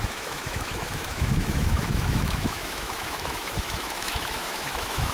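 Creek water running and trickling over rocks, a steady rushing noise with irregular low rumbles underneath.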